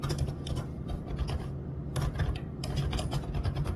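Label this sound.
keyboard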